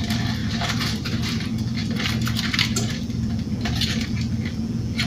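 Aluminium foil crinkling and rustling in irregular small crackles as it is pressed by hand over the centre tube of a metal bundt pan, over a steady low hum.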